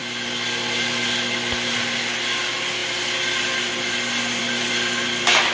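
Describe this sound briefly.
A machine running with a steady electrical hum, a low buzz under a rushing noise.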